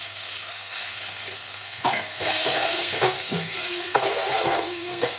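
Food sizzling in a steel pan on a gas stove, growing louder about two seconds in as ingredients from a steel bowl go in. A spoon scrapes and clinks against the metal, with one sharp clink near the end.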